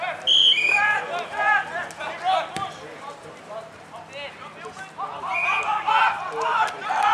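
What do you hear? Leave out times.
Shouted calls from footballers and onlookers on an Australian rules football ground.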